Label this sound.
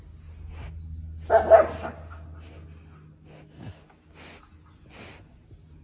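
jaguar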